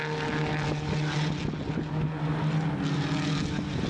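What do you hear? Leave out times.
Holden Gemini race cars' four-cylinder engines heard at a distance, holding a steady, even-pitched drone at high revs.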